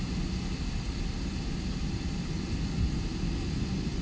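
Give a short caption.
Airliner cabin noise while taxiing before takeoff: a steady low rumble of engines and wheels heard from inside the cabin.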